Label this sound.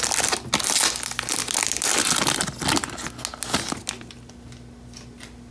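foil wrapper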